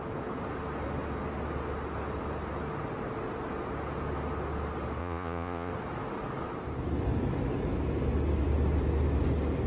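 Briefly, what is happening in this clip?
Airbus A320 cabin noise in flight.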